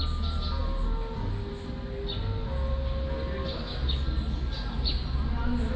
Small village streets, Small village mall, Birds singing
福建省 (Fujian), Mainland - Taiwan Border, 15 October 2014, ~09:00